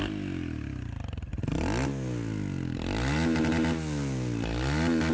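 Honda CRF230F single-cylinder four-stroke dirt-bike engine, fitted with an old FMF exhaust on the stock header, running low for about two seconds and then revved by hand on the throttle about three times, the pitch rising and falling with each rev.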